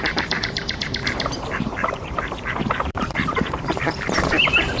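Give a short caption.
A flock of mandarin ducks calling, many short, high, squeaky and whistling calls overlapping.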